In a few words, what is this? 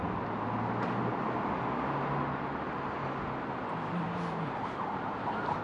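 siren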